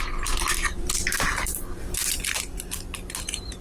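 Clear plastic sleeve around a cleaning cloth crinkling as it is handled: a quick run of small, faint crackles that thins out near the end.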